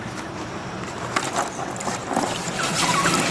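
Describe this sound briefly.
Water poured from a bowl into a tank lined with clear plastic sheet, splashing onto the sheet.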